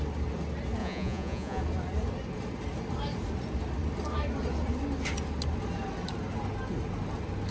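Open-air background: a steady low rumble with faint, indistinct voices and a few faint clicks.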